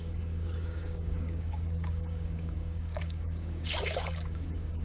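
A bass released over the side of a kayak, hitting the water with a brief splash about four seconds in, over a steady low rumble.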